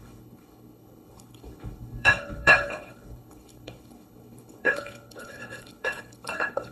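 Glass mixing bowl and glass pie dish clinking as a spoon scrapes a thick chicken and vegetable mixture from one into the other. Sharp ringing clinks: the two loudest close together about two seconds in, then a run of lighter ones from about four and a half seconds in.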